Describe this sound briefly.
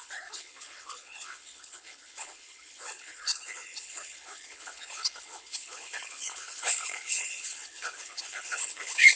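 Black-crowned night heron chicks calling in the nest: a stream of short, irregular high-pitched peeps and ticks.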